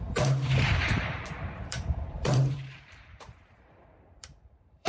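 Three single shots from a suppressed short-barrelled AR-style rifle with a titanium flow-through suppressor, about two seconds apart. Each is a sharp crack followed by a fading echo, with a lighter sharp tick between the first two. The bullet's crack still comes through, so it is not really hearing safe.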